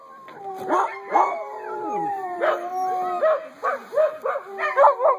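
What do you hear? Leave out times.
Several husky puppies howling together, long held notes at different pitches overlapping.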